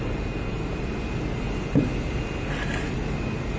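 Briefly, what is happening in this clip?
Steady drone of workshop machinery.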